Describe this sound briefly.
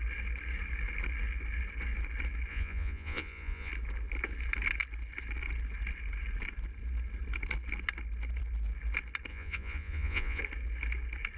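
Mountain bike riding over a leaf-covered dirt trail: a steady low rumble from the tyres rolling, with frequent knocks and rattles as the bike jolts over bumps.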